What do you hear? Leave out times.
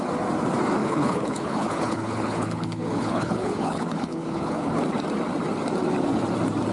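A 7¼ in gauge miniature railway train running along the track, its wheels giving a continuous rumble on the rails.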